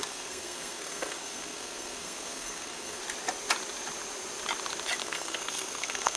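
Clicks from the controls of an MCS 683-3595 dual cassette deck. The power switch clicks on and a faint steady high whine starts right after it. A sharper click comes a little before the middle, when the deck 1 cassette door is ejected open, and light plastic clicks follow near the end.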